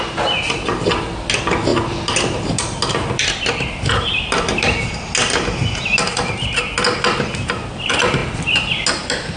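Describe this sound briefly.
Small combination wrench clinking and scraping on the bolts of an outboard lower unit's mounting flange as they are tightened: irregular runs of light metal clicks with short pauses.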